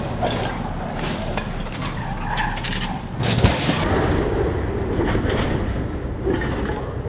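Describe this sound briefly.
Stunt cars driven hard on asphalt: engine noise and tyre sound.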